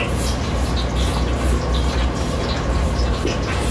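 A person chewing a freshly fried potato fry close to the microphone, with faint, short, irregular crunches and mouth clicks over a low steady hum.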